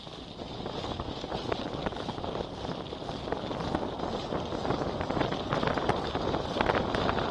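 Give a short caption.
Wind rushing over the microphone and the rattle and tyre noise of a mountain bike riding along a dirt path.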